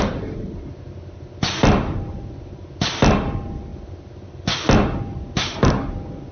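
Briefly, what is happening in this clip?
Homemade pneumatic forging power hammer, a 69 kg ram, striking hot steel bar in single foot-controlled blows.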